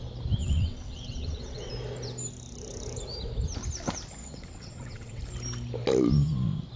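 Small birds chirping, with low rustling and handling thumps near the start, then a sudden water splash with a quickly falling, gulping tone about five and a half seconds in as a carp is let out of a sling into a pond.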